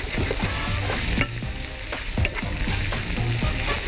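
Beef cubes, onion and celery sizzling in butter and oil in a hot frying pan as they brown and caramelise, stirred with a wooden spatula that clicks and scrapes against the pan. The sizzle is a steady hiss with scattered short knocks from the spatula.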